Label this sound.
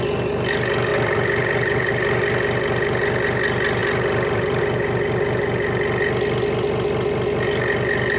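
scroll saw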